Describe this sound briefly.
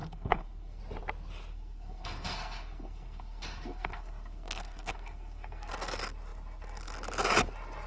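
Backpack and gear being handled: nylon fabric rustling and scraping.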